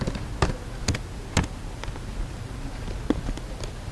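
Four sharp, separate clicks from a computer keyboard and mouse during code editing. Three come about half a second apart in the first two seconds, and a fainter one follows later.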